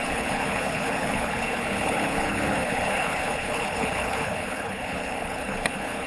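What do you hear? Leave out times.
Off-road vehicle's engine running at a steady cruise over a dirt track, with a continuous noisy rush of tyres and wind. The engine pitch rises gently a couple of times, and a few sharp knocks come from bumps.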